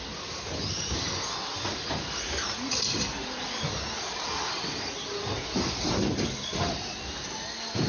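Electric RC stadium trucks with 13.5-turn brushless motors racing on a carpet track: the motors whine up and down in pitch as the trucks speed up and brake, over tyre noise. A few sharp knocks about five and a half to six and a half seconds in.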